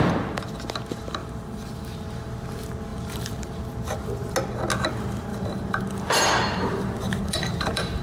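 Steel adjustable wrench clinking and clicking against the fittings as the filling screw on a Tramac hydraulic hammer's accumulator charge kit is turned. There are two short hissing rushes, one just after the start and a louder one about six and a half seconds in.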